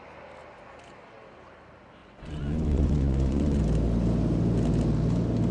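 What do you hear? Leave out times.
Lockheed Super Constellation's Wright R-3350 radial piston engines.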